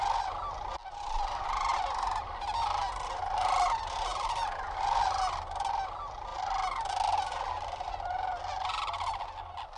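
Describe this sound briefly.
A large flock of sandhill cranes calling.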